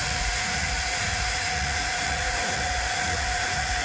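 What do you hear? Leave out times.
Steady mechanical drone: a low rumble with a constant high whine over it and a hiss.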